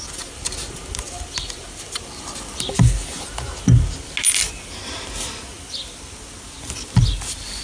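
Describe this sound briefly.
Small knocks and clicks of hands handling a vape box mod and its rebuildable atomizer.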